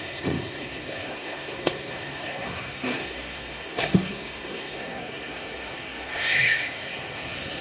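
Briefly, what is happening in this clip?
Waffle-wafer baking machine running.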